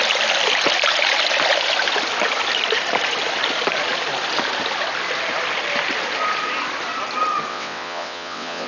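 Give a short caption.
Water running fast down the open stone channels of the Alhambra's Water Stairway: a steady rush of flowing, splashing water.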